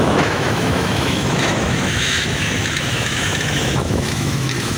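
Vehicle engine running steadily while moving along a road, with wind buffeting the microphone.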